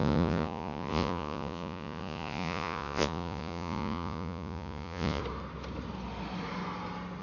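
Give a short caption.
Chevrolet Silverado pickup with Flowmaster 50 Series exhaust, heard from inside the cab, cruising at low engine speed with a steady drone and road noise.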